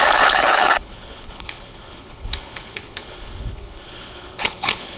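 A loud rushing, rustling noise for about the first second, which cuts off abruptly. A few faint clicks follow, then near the end three sharp snaps of airsoft gunfire in quick succession.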